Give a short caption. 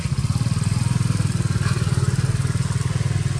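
An engine running steadily with a low, rapidly pulsing throb.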